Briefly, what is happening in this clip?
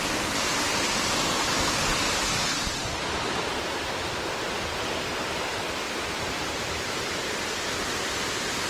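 Rushing river water, a steady even hiss.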